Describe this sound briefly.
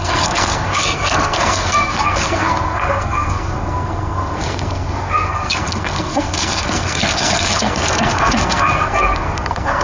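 Young German Shepherd puppy whining in high, held tones, broken by short sharp yips.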